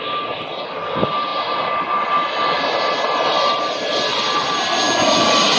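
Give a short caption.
Twin-turboprop airliner on landing approach, gear down, passing low overhead: an engine and propeller drone that grows steadily louder as it nears.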